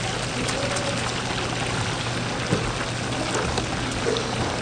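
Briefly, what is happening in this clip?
Chicken deep-frying in hot oil.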